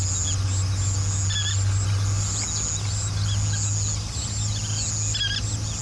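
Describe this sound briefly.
Outdoor ambience.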